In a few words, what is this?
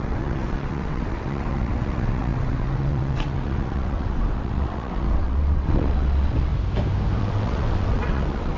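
traffic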